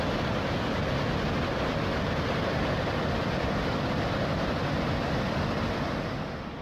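Steady rush of a rain-swollen mountain stream pouring over cascades. The level drops somewhat near the end.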